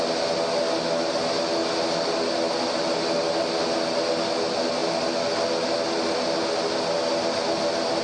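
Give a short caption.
ATR 42's twin turboprop engines and propellers heard from inside the cockpit: a steady drone made of several steady tones over a hiss, as the aircraft rolls along the runway.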